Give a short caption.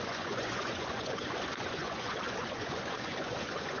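Fast river water rushing over rocks: a steady, even rush of white water.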